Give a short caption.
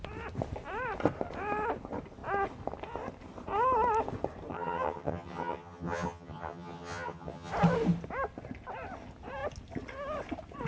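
Newborn English Springer Spaniel × Kelpie cross puppies squeaking and whimpering while nursing at their mother.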